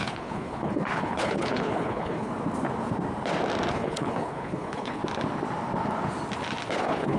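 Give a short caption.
Fireworks display going off in quick succession.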